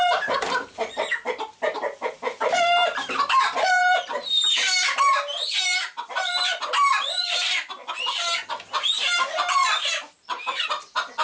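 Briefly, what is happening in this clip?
Young chickens clucking and squawking as one is caught and held for wing trimming.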